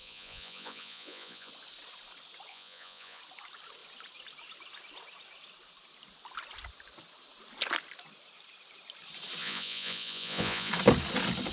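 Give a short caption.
Insects buzzing steadily in a high, even band.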